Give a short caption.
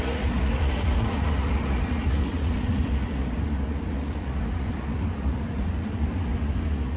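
Road traffic rumble with gusts of wind buffeting the microphone.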